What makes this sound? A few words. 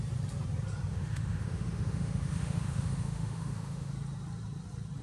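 engine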